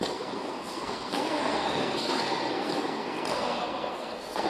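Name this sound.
tennis ball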